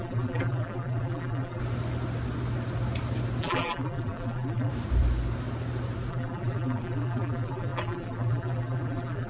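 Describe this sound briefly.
Satin fabric pieces handled on a sewing table, with a few sharp clicks and soft knocks scattered through. A steady low hum runs underneath.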